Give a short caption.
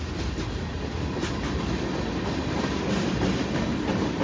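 BNSF manifest freight train of tank cars and covered hoppers rolling past: a steady rumble of steel wheels on rail with clickety-clack over the rail joints.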